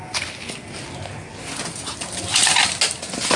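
Leaves rustling and brushing against the phone as it moves in among the plants: a short cluster of loud swishes a little under two and a half seconds in, over a faint steady background.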